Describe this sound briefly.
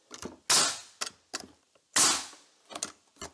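Pneumatic nail gun firing nails into wooden boards.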